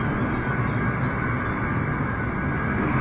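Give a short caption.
Antonov An-225 Mriya's six turbofan jet engines running as the aircraft rolls slowly along the runway.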